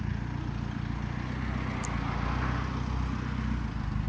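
A motor vehicle's engine running steadily under a loud, even rushing noise, cutting in abruptly just after the start.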